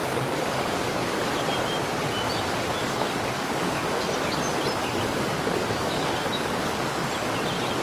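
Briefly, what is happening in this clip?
Waterfall rushing steadily, water pouring down a tall rock face onto boulders, an even sound without breaks. Faint short high chirps come and go over it.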